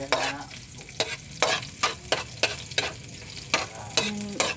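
Spatula scraping and clacking against a wok about twice a second as chopped garlic and onion sauté in hot oil, with a steady light sizzle beneath.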